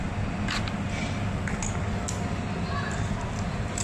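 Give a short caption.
Kitchen scissors snipping through a raw crab's shell and legs.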